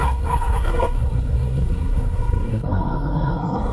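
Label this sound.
car horn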